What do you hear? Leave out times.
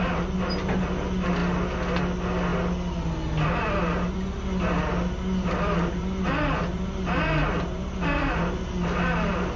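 Rollback tow truck's engine running and driving its bed winch as it drags a dead Combilift forklift up onto the deck.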